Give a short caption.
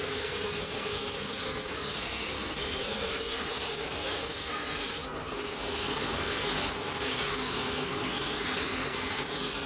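Paint spray gun hissing as clear coat is sprayed onto a motorcycle fuel tank, over a steady hum.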